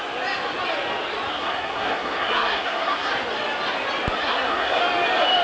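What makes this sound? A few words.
crowd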